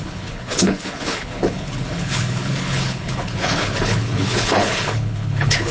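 Objects being smashed and thrown down as a shrine is wrecked: two loud, sharp knocks, about a second in and just before five seconds, with smaller knocks between, over a steady low rumble.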